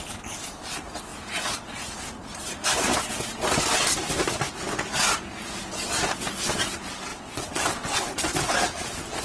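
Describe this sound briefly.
A pit bull wriggling and rolling on its back on a leather couch: its body and claws rub and scrape against the leather cushions in many short, irregular scuffs and squeaks.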